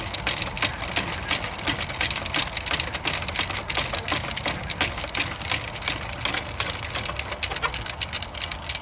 Tempelhofer Feld, Berlin, Deutschland - wind wheel, Almende Kontor
wind wheel build of old bike parts, urban gardening area
(SD702, AT BP4025)